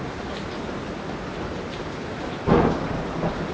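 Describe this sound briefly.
Heavy tropical rain falling steadily, with single drops striking close by now and then.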